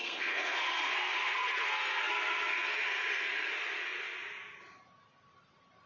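Crowd applause with some cheering, starting at once and fading out after about four and a half seconds.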